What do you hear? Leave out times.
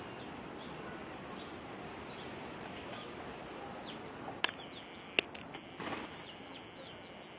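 A hen clucking while her chicks peep in many short, high chirps, with a few sharp clicks standing out now and then.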